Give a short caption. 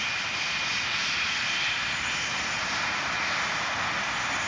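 English Electric Lightning jet fighters taxiing past, their twin Rolls-Royce Avon turbojets giving a steady high whine over a rushing hiss at taxi power.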